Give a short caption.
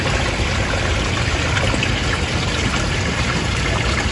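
Water trickling and pouring steadily into a small koi pond.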